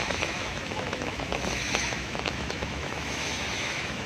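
Heavy rain falling steadily on wet paving and on a large umbrella held overhead, a continuous hiss with many single drops ticking close by.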